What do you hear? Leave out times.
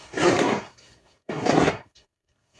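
Handfuls of dry chopped straw torn out of a tightly packed, machine-pressed sack and dropped onto a pile, rustling and crackling in four separate bursts.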